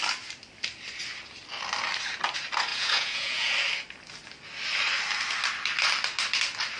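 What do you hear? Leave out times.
Sheets of pink bouquet wrapping paper rustling and crinkling as they are handled, folded and creased, with scissors cutting through the paper. The rustling comes in repeated bursts.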